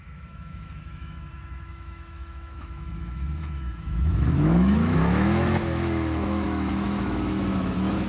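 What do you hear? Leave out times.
Lifted Toyota 4Runner's engine revving hard as it climbs a steep sand ramp.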